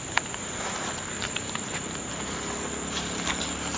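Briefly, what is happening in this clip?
Insects trilling: one steady, high-pitched drone with faint scattered clicks.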